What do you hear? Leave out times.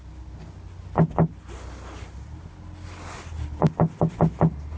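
Knuckles knocking on a hard surface, as if to catch a cat's attention.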